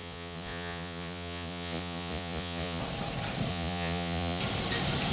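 Harz narrow-gauge steam tank locomotive 99 7243-1, a 2-10-2T of class 99.23–24, running in along the platform, its steam hiss and rumble growing steadily louder as it draws near.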